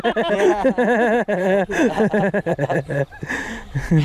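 Men's voices talking close to the microphone, with only a short lull near the end.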